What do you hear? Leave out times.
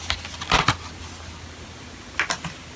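Sharp taps and clicks from handling a CD album's cardboard and plastic packaging as its photo book is taken out.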